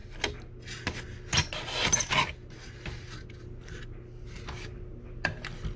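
Metal spoon scraping and tapping against a foil-lined glass baking dish while spooning pan juices, heard as irregular scrapes and light clicks, with a louder rustle about one and a half seconds in. A faint steady hum runs underneath.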